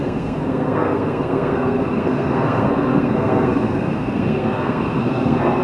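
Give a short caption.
Thameslink Class 700 (Siemens Desiro City) eight-car electric multiple unit running into the platform and slowing to a stop.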